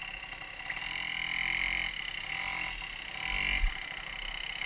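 1977 Yamaha Champ's 80cc two-stroke engine running at low speed as the mini-bike rides, with a brief loud thump a little before four seconds in.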